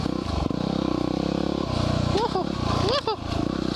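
Yamaha WR250R's 250 cc single-cylinder four-stroke engine running under throttle on a dirt trail, with wind noise. About two and three seconds in, a voice gives short rising-and-falling calls over the engine.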